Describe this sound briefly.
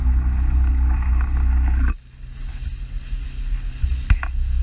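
Outboard engine of a Polarcirkel rigid inflatable boat running steadily under way, a loud low drone.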